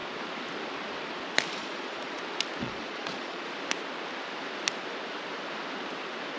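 A steady rushing hiss, with four sharp ticks scattered through the first five seconds and a low thump about three seconds in.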